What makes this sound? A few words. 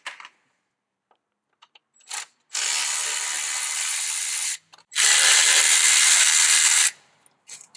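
electric ratchet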